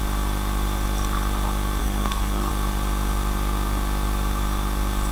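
Steady low electrical hum with a faint hiss, unchanging throughout: background room tone with no speech.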